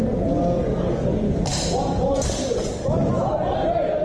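Indistinct voices talking in a large, echoing sports hall, with two short hissing sounds about two seconds in.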